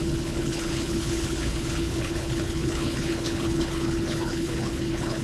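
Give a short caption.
Whole sea fish frying in hot oil in a wok, a steady sizzle, with a metal spatula now and then scraping the pan, over a steady hum that fits the range-hood fan.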